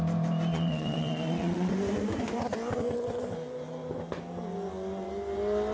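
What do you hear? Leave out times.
Two drag cars, one the turbocharged VAZ 2101, launching from a standing start and accelerating hard away. The engine note climbs, falls back at each gear change and climbs again.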